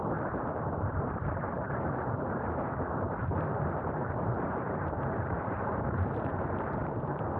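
Strong wind buffeting the camera microphone, with water rushing past the hull of a Laser 2 dinghy planing downwind. A loud, steady rushing that does not let up.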